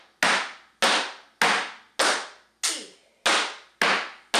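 Flamenco percussion from a dancer, nine sharp strikes in a steady beat about every 0.6 s, each ringing briefly in the room.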